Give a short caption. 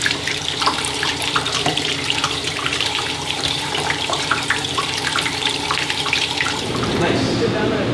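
Water running from a darkroom sink faucet into a wide sink where photographic prints are being washed.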